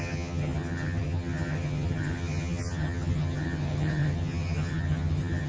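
A bird calling over and over: short calls of one pitch repeated about every half second to second, over a steady low rumble.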